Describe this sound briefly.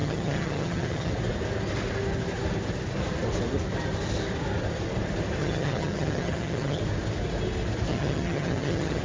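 Treadmill running steadily under a walker: a continuous low rumble from its motor and moving belt.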